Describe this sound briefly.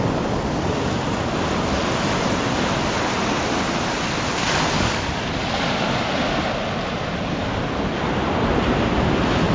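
Small ocean waves breaking at the shore and foam washing up the sand.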